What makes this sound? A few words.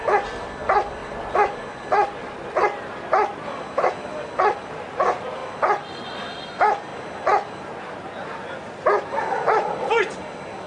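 dog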